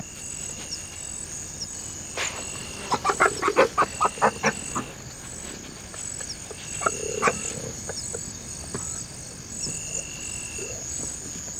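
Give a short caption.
Night-time insect chorus, a steady high pulsing trill, with short chirping calls.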